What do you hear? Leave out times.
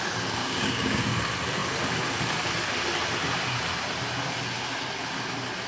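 Hornby Patriot Class model steam locomotive running steadily around a model-railway loop pulling two carriages: the even whirr of its electric motor and wheels on the track.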